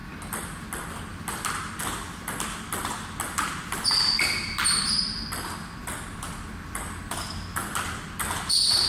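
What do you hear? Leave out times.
Table tennis ball clicking off the paddles and table in several rallies, each hit a short bright ping.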